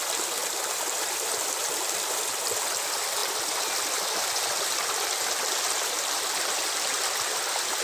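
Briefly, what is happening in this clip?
Shallow rocky stream running over stones in small riffles: a steady rush of water.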